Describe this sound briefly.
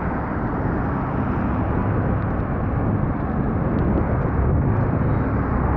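Steady rush of wind on the microphone mixed with road and traffic noise while riding along a busy street.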